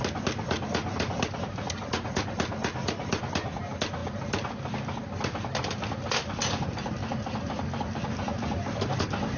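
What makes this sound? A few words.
power hammer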